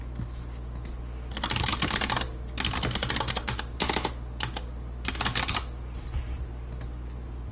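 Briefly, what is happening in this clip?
Typing on a computer keyboard in several short bursts with pauses between them, over a steady low hum.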